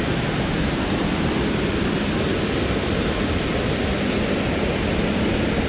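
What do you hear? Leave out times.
Steady rushing of a waterfall and fast-flowing river water.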